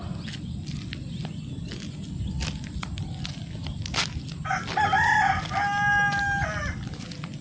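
A rooster crows once, a call of about two seconds ending on a long held note, about four and a half seconds in. Under it run a steady low rumble and scattered light clicks.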